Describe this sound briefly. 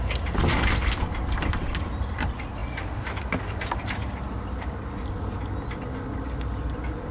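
A run of clattering knocks and clicks.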